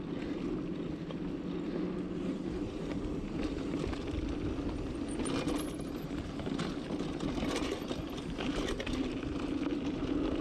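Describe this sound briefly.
Mountain bike ridden along a dirt trail: a steady rolling, rushing noise from the tyres, with scattered rattles and clacks from the chain and frame over bumps.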